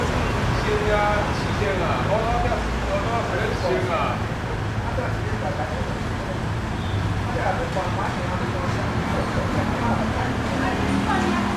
In the alley, Traffic Sound
Zoom H4n +Rode NT4